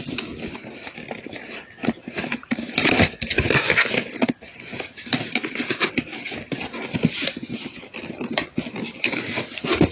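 Cardboard box being handled and opened by hand: irregular rustling, scraping and tearing of cardboard and tape, with louder bursts about three seconds in and again near the end.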